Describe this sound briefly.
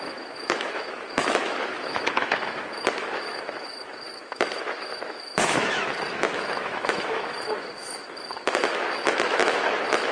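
Fireworks going off in a near-continuous string of sharp bangs and crackling.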